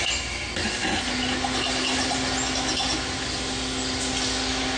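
Knife scraping and cutting through biscuit dough along the rim of a ceramic casserole dish, in soft, scattered strokes. A faint steady hum comes in about a second in, and a single sharp knock near the end is the loudest sound.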